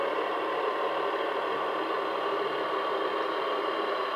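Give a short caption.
Diesel engine sound of a model DB class 211 (V 100) diesel-hydraulic locomotive, played by its sound decoder through a small loudspeaker and running steadily, with little deep bass.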